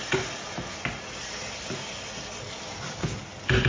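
Tomato sofrito frying gently in a pan while a wooden spoon stirs it, with a few light clicks. Two sharp knocks come near the end.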